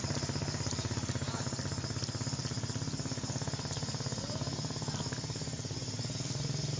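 A small engine idling steadily, a low, even, fast throb that holds unchanged.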